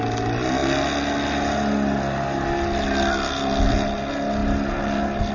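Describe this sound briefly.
Radio-controlled Katana aerobatic model airplane flying overhead, its engine and propeller buzzing steadily.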